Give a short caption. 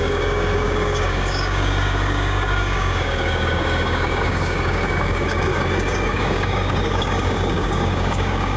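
Small Mitsubishi crawler bulldozer's diesel engine running steadily while it travels and pushes rubble, with wavering squeals from its steel tracks and a few sharp clanks.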